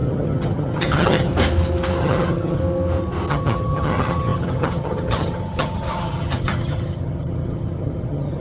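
Knocks and creaks of someone getting up from an office chair and walking off across a wooden floor, over a steady low hum. A few long held tones sound in the middle.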